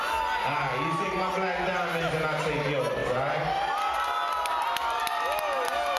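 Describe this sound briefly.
A loud crowd cheering and shouting, many voices calling out over one another.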